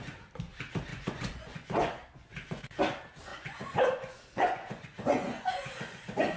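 A dog barking repeatedly in short, sharp barks, about one a second, the loudest in the second half.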